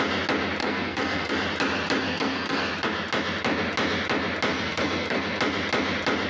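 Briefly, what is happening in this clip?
Paintless dent repair tap-down.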